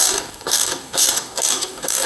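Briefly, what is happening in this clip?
Hand ratchet wrench clicking as a Torx bolt on a motorcycle muffler mount is loosened.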